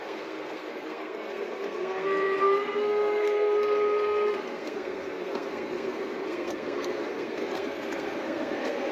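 Lionel model train with a CSX EMD SD70MAC diesel locomotive rumbling along its track, growing louder as it draws near. From about two seconds in, the locomotive's sound system sounds one long chord of its horn, lasting about two and a half seconds and stepping up slightly in pitch just after it starts.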